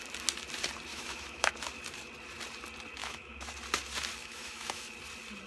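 Plastic bubble wrap crinkling and rustling as it is pulled off a cardboard box, with scattered sharp crackles, the loudest about one and a half seconds in.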